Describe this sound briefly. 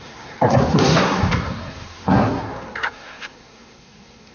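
A dancer's body thudding and scuffing on a wooden floor as she drops from hands and knees to lying on her back.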